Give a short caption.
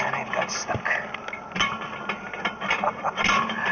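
Irregular clicks and knocks from a sewer inspection camera being worked inside a cast iron drain pipe, over a steady electrical hum.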